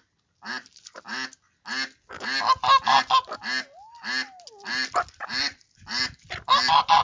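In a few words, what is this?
poultry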